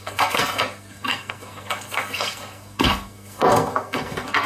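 Handling noise from a grey ribbon cable being pulled and laid across an open Commodore 64: a string of short clicks and rustles, with a sharper knock about three and a half seconds in.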